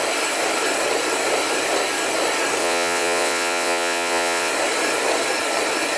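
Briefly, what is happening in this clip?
Handheld electric mixer running steadily, its beaters whisking egg yolks and a whole egg in a stainless steel bowl.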